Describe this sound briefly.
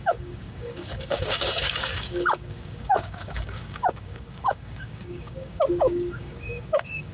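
Grey francolin dust-bathing in loose dry soil: a scatter of soft ticks and patter of flicked dirt, with three louder rustling rushes as it scuffles and throws dust over itself.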